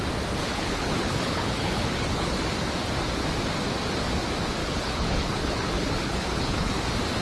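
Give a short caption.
Waterfall: water pouring down and splashing into the pool below, a steady, even rush.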